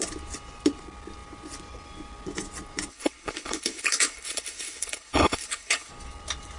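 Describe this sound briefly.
Scattered light clicks and knocks from ingredients and a knife being handled on a plastic cutting board.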